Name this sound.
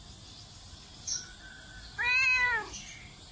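cat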